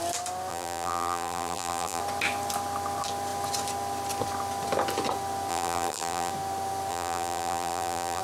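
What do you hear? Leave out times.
Scattered light clicks, taps and knocks of hands handling a reborn doll and its baby clothes.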